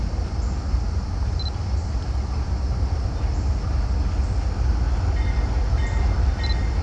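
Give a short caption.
Diesel freight locomotive approaching, a low rumble slowly growing louder, with insects buzzing steadily.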